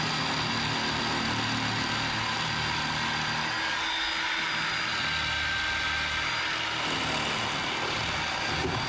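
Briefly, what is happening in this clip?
Cordless battery chainsaw (Bauer, Harbor Freight) running and cutting into a boat's transom, with a steady high whine over the chain noise.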